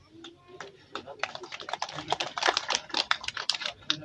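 Scattered hand clapping from a small seated audience, picking up about a second in and thinning out near the end.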